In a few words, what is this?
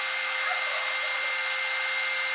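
drill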